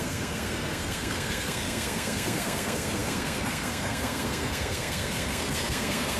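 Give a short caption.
Freight wagons of a long freight train rolling past close by. Their steel wheels run on the rails, loud and steady, with the clack of wheelsets over the rail joints.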